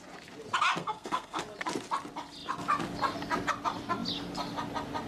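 A chicken clucking and squawking in a rapid string of short calls while it is being chased to be caught, with scattered knocks and scuffles.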